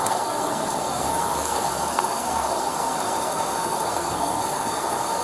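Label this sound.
car engine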